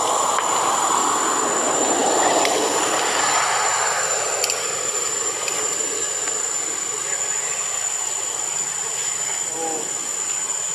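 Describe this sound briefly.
Outdoor ambience: a steady high-pitched insect whine over a faint background hum.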